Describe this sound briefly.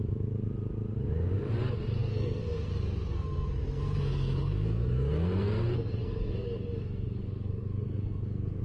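Motorcycle engines running as the bikes circle a cone and pass close by again and again, the pitch rising and falling with each pass and each twist of the throttle, about five passes in all.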